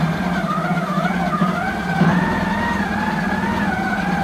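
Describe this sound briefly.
HQ Simply Sixteen quilting machine stitching, its motor humming with a whine that rises and falls in pitch as the machine is moved across the quilt.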